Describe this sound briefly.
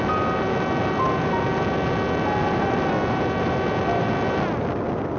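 Parrot Disco fixed-wing drone's electric motor and propeller whining at high speed over loud rushing air.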